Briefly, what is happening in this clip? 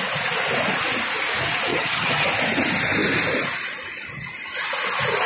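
Rough Baltic Sea surf breaking and washing up a sandy beach, a steady rushing that swells and eases with each wave.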